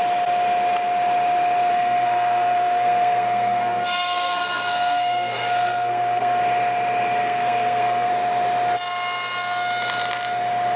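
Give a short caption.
Sliding table saw fitted with a dado blade, running steadily with a constant whine. Several times a wooden bar is pushed through it, each pass adding a louder rasping as the blade cuts a half-lap notch.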